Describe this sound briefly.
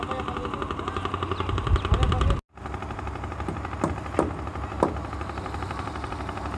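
An engine running steadily with a fast, even pulse.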